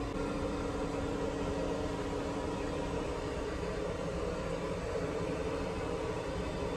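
Steady hiss and hum inside the passenger carriage of a Haramain high-speed train (Talgo 350), an even cabin noise of ventilation and running gear with no distinct events.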